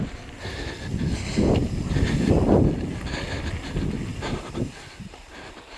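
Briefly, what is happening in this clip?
Mountain bike descending a rocky dirt trail at speed, picked up by a camera mounted on the bike or rider: a dense rattle of tyres, frame and components over rocks and roots.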